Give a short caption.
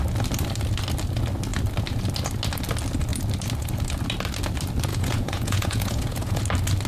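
Crackling fireplace ambience recording: irregular soft pops and crackles of burning wood over a steady low hum of the fire.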